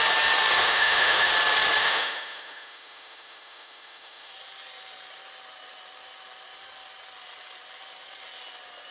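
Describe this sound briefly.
Ryobi 40V brushless battery chainsaw running and cutting into a spruce trunk: a steady electric motor whine with no engine exhaust note, its pitch dipping and recovering as the chain bites the wood.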